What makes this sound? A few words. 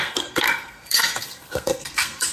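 hammer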